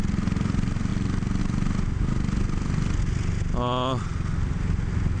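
Royal Enfield Classic 500's single-cylinder engine running steadily under way, a fast, even thump from the exhaust. Freshly serviced, the engine now runs smoothly.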